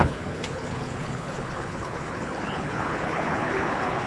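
A car passing on the street, its engine and tyre noise swelling over the last second or so. A single sharp click comes just after the start.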